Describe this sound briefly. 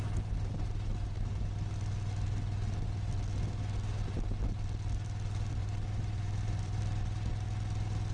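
Moto Guzzi V7 Special's 850 cc air-cooled V-twin engine running steadily at cruising speed.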